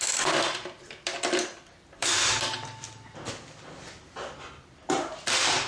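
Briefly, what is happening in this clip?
Hands working the front-panel controls and test-lead connections of a Hyundai HAT12 air circuit breaker: a quick run of clicks and knocks.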